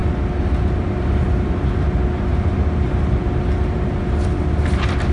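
Steady low hum of room ventilation with a faint constant tone running through it. Paper rustles briefly near the end as a cut stencil sheet is picked up.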